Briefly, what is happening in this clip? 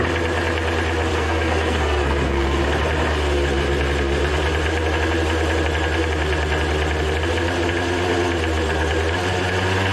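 Small two-stroke leaf blower engine (Poulan Pro) running on nitromethane RC car fuel: a steady low idle.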